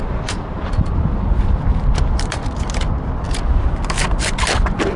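Irregular short clicks and crackles from a trash grabber tool being worked against a metal sign, bunched most densely near the end. A low rumble of traffic runs underneath.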